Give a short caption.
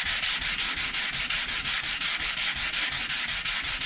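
Ducati oil pump part being lapped flat by hand on abrasive paper over a flat plate: fast, even back-and-forth rubbing strokes that grind away machining marks and a groove in the face.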